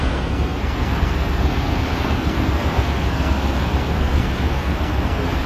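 Steady rush of wind and water over a low, even engine rumble: a ferry under way.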